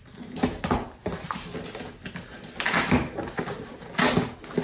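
Scissors slitting the packing tape on a cardboard box, with short scraping and rustling bursts as the blade and hands work the cardboard. The loudest bursts come about three seconds in and again a second later.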